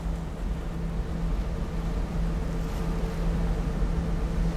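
A ship's engine running with a steady low hum over an even rushing noise of wind and water, getting a little louder in the first second or two.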